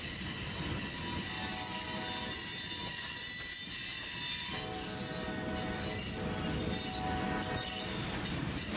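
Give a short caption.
Loaded hopper cars of a freight train rolling past, a steady rumble of steel wheels on the rails.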